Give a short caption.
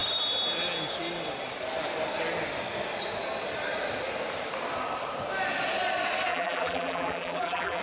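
Sounds of a basketball game in a large gym: the ball bouncing on the court amid the voices of players and spectators calling out, echoing in the hall. The voices swell at a few moments.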